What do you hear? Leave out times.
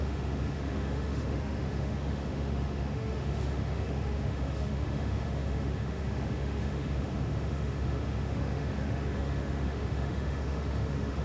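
Helicopter engine and rotor noise heard from inside the cabin: a loud, steady low drone with a faint steady high whine above it.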